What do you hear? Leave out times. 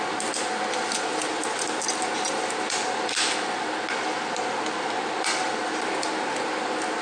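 Small scattered metallic clicks and ticks of hands working a brass lamp socket: bare wire being wrapped around a terminal screw and a screwdriver tightening it.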